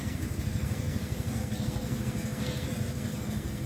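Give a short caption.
A steady low mechanical hum, like an engine or motor running at idle, with a faint steady higher tone over it.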